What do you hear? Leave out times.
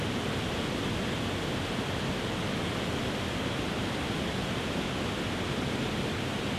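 Tiered waterfall spilling over rock ledges: a steady, even rush of falling water.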